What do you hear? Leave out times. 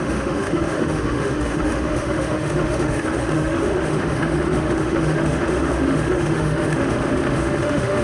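A 1961 Singer 503A sewing machine running steadily, sewing a straight twin-needle seam.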